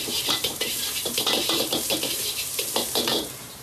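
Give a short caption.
Cabbage and green vegetables sizzling in a wok over a high gas flame, with a metal ladle clattering against the wok as they are stirred and tossed. Clattering alone comes first.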